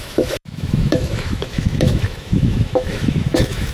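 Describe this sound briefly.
Squid and vegetables stir-frying in a metal wok: a wooden spatula scraping and knocking against the pan over a steady sizzle.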